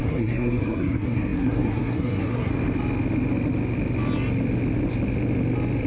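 Motorcycle cruising at highway speed, heard from a camera on the moving bike: a steady engine drone with wind noise over it.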